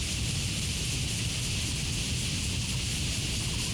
玉長公路, Changbin Township - Cicadas and Frogs
Cicadas sound, Frogs sound, Birds singing, Near Highway Tunnel
Zoom H2n MS+XY